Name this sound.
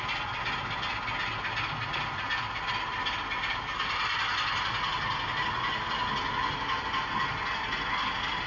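model train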